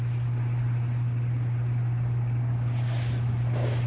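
A steady low hum with a faint hiss over it, unchanging throughout, with a brief soft rush near the end.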